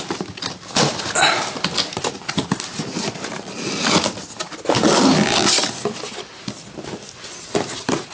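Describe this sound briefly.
Cardboard box being handled and opened: irregular rustling, scraping and crinkling of cardboard flaps and packaging, with many sharp knocks and scuffs.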